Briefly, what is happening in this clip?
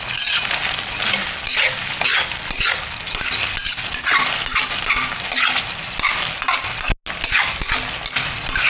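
Metal spatula stirring and scraping a saucy mushroom-and-vegetable stir-fry around a sizzling wok: repeated scrapes against the pan over a steady sizzle.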